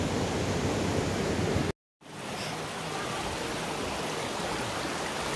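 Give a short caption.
Shallow river rushing steadily over rocks and stones.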